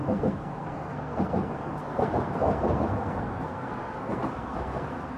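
Steady road traffic noise from cars passing on the bridge deck beside the walkway, swelling briefly about two seconds in.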